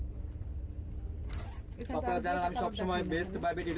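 A brief crinkle of a plastic garment pack being handled, about one and a half seconds in, followed by a man talking.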